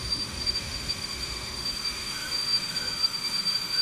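Freight train of container and tank wagons rolling slowly past, its wheels giving a steady high-pitched squeal over the rumble of the wagons.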